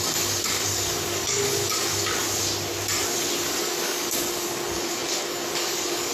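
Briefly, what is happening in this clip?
Onions frying in oil in a metal kadhai with a steady sizzle.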